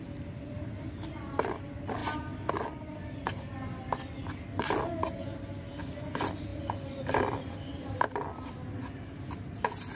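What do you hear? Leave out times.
A steel knife blade stirring white cement powder and water in a stainless steel plate: irregular scrapes and taps of the blade against the metal plate.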